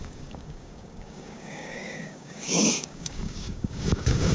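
A short, sharp sniff of breath close to the microphone about three seconds in, followed by scattered low knocks and bumps of hands handling the fish and rod near the camera, thickest near the end.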